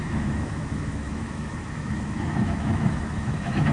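Wind buffeting the microphone outdoors, a fluctuating low rumble, with a few rustles and clicks near the end.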